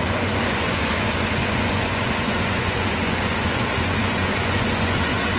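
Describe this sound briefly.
Diesel-electric locomotive D.4519, a GE CM22-7i, running steadily with rapid train 168.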